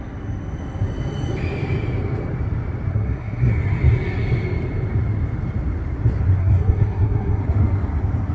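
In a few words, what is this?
tram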